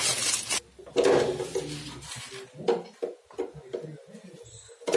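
Handling noise of electrical cables and a flexible metal conduit being moved around a motor starter panel: rustling, scattered small knocks, and two louder thumps, about a second in and near the end.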